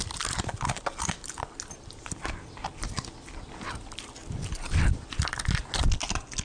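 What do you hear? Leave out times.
Borzoi crunching and chewing a hard, brittle piece of food right against a microphone.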